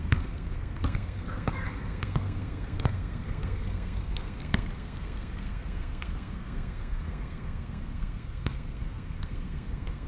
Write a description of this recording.
in the park, Childrens play area, traffic sound, Father and children playing basketball, Binaural recordings, Sony PCM D100+ Soundman OKM II